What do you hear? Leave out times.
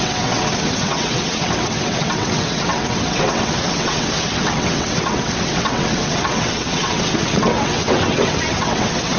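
Automatic cartoning machine for ice-cream sticks running continuously: a steady, dense mechanical clatter and hiss with a faint steady hum of tones underneath.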